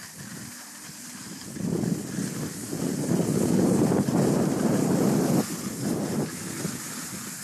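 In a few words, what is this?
skiing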